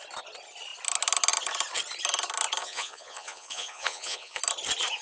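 Bricklaying sounds: a gritty scrape from about one to two and a half seconds in, then scattered light knocks and clinks as a hollow clay brick is set into wet mortar.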